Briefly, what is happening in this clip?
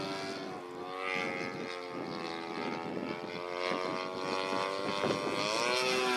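50cc gas engine of a 30% scale Sbach 300 radio-control aerobatic plane in flight, its pitch rising and falling again and again as the throttle is worked through manoeuvres and the plane passes by.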